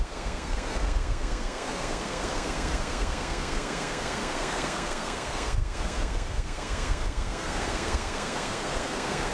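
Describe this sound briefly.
Steady rushing of a fast alpine river through a rocky gorge, with wind buffeting the microphone in low gusts.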